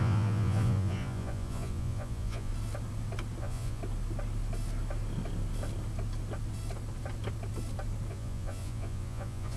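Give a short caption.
Truck engine running low while the vehicle moves slowly, heard from inside the cab, with a faint regular ticking throughout.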